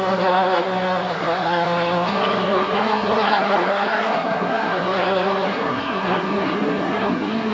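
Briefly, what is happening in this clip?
A pack of saloon race cars racing together, several engines revving at once with overlapping notes rising and falling as they drive through the corners.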